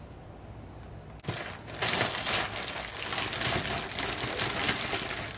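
Plastic bag crinkling as broccoli florets are shaken out of it into a saucepan, a dense crackly rustle with small clatters. It starts sharply about a second in.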